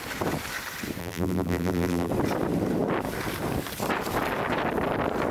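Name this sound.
wind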